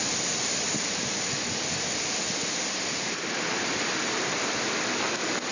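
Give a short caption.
River water rushing over rocks and boulders in whitewater rapids, a steady, even rushing sound.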